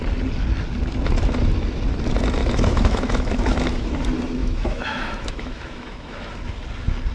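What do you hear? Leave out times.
A Santa Cruz Bronson mountain bike rolling down a dirt trail. Wind rumbles on the camera microphone, rising and falling, with tyre crunch over dirt and rock and frequent sharp clatters from the bike.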